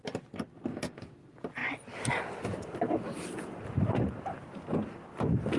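Police body-camera audio: rustling against the microphone and an irregular series of clicks, knocks and clunks as the officer moves around a car.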